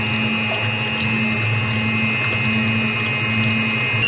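Fortex electric hand mixer running, its twin beaters whipping heavy cream in a glass bowl: a steady motor whine over a low hum. The whine steps up a little in pitch about four seconds in.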